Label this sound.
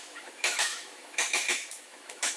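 tapping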